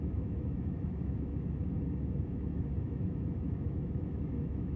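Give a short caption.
Steady cabin noise in an Airbus A320-214 climbing after takeoff: its CFM56-5B engines running under power and the rush of airflow past the fuselage, a constant deep rumble that does not change.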